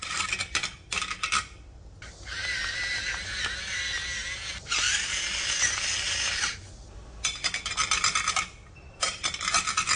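Metal spoon beating eggs in a bowl, fast clinking against the bowl's sides, stopping about one and a half seconds in. A hand-twisted pepper mill then grinds for about four seconds, and the spoon's fast clinking returns near the end in two short spells.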